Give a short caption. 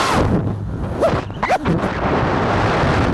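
FPV quadcopter's 6S 1800KV brushless motors and props whining, the pitch rising with throttle.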